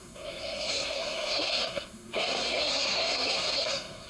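Hissing breath noise close to a microphone. A long stretch swells up, breaks off about two seconds in, then resumes as a steady stretch that cuts off suddenly just before the end.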